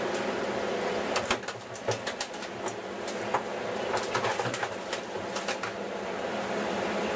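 A fishing boat's engine running steadily with a hum, dipping briefly about one and a half seconds in, with a run of sharp clicks and knocks over the next few seconds.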